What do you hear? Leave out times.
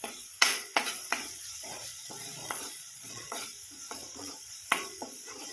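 Spatula stirring and scraping thick, oily masala paste around a hot non-stick kadhai in quick irregular strokes, mixing in the just-added chilli powder and turmeric, over a light sizzle of the frying paste.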